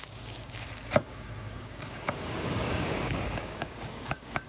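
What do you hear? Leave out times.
Kitchen handling noises.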